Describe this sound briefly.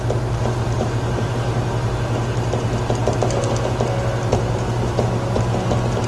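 Quick light taps and scratches of a hand-held paint tool dabbing paint onto the painting surface, coming in clusters.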